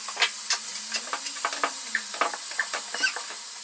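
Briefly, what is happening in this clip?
Water and powdered adhesive being mixed in a plastic bucket standing in a steel sink: scattered knocks, taps and scrapes against the bucket and stirring, over a steady hiss.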